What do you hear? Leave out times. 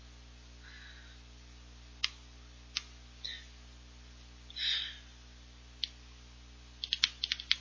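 Thumbs tapping on a mobile phone while typing a message.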